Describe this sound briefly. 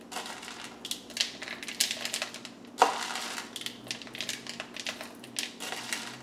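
A spoon scraping and tapping in a small plastic bowl as chocolate chips are spooned out into cookie dough: a run of irregular small clicks and knocks.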